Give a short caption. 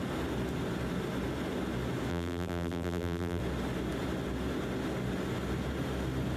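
Bombardier DHC-8 Q400's turboprop engines and six-bladed propellers heard from inside the cabin as power comes up for takeoff.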